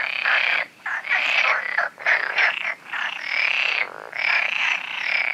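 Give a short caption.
A dense chorus of many frogs calling together from the ponds, their calls overlapping and breaking off in quick gaps.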